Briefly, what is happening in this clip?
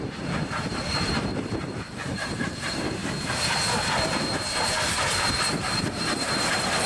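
Union Pacific 844's steam chime whistle, a 4-8-4 steam locomotive, sounding long, long, short, long: the grade-crossing signal. After the whistle stops.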